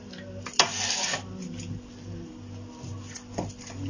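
A hand rubbing and smoothing plastic cling film flat on a marble countertop: a soft rubbing rustle, with a louder swish about half a second in.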